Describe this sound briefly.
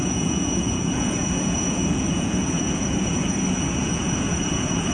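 Steady jet turbine noise on an airfield: a low rumble with a constant high-pitched whine.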